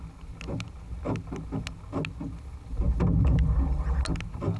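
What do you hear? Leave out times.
Irregular clicks and taps of handling in a small aluminium boat while a caught catfish is brought aboard.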